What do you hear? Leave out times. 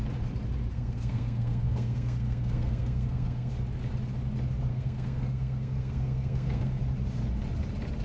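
City bus heard from inside its cabin while driving: a steady running drone with road noise.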